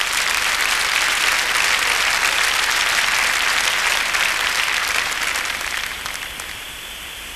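Audience applauding, a dense patter of many hands that dies away about five and a half to six and a half seconds in.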